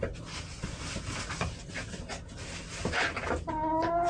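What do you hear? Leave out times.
Chickens calling in the coop.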